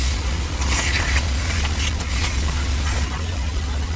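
Pages of a hardcover photo book being turned by hand, a few soft papery swishes, over a steady low hum.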